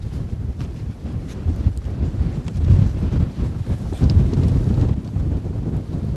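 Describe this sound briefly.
Strong wind buffeting the microphone.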